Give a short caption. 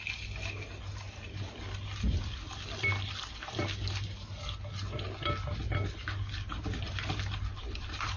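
Whisk beating egg yolks and erythritol in a glass bowl: faint, quick, irregular clicking and scraping of the whisk against the glass.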